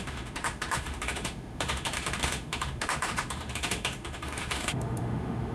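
Fast typing on a computer keyboard: a rapid run of key clicks, a brief pause about one and a half seconds in, then a second run that stops about four and a half seconds in.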